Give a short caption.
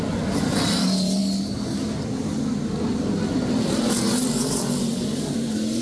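Brisca F1 stock car engines running hard as the cars race round the oval, their pitch rising and falling as they accelerate and pass.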